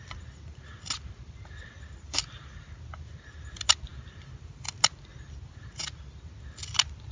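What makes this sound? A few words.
knife carving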